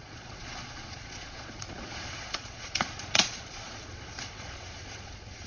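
Dry undergrowth rustling with a few sharp twig snaps, the loudest about three seconds in, over a steady hiss.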